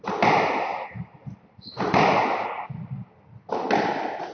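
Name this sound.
squash ball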